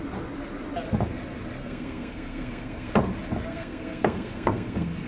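Heavy butcher's cleaver chopping beef on a wooden log chopping block: about six sharp chops at an uneven pace, one about half a second in and the loudest strokes in the second half.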